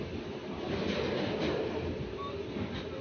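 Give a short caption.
Tram running, heard from inside the car: a steady rumble of wheels on rails.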